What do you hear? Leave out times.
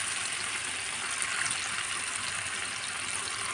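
Masala-coated fish shallow-frying in hot oil in a pan: a steady sizzle with fine crackling from the bubbling oil.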